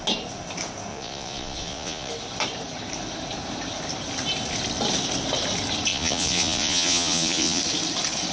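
Eggs cracked into a hot oiled wok over a roaring gas burner: two sharp taps of the shells, then oil sizzling, building from about halfway as the eggs fry.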